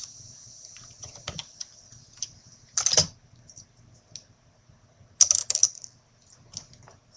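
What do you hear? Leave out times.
Irregular clicks, knocks and rustling from hands handling the wires and alligator clips of a homemade electric firework igniter, over a steady low hum.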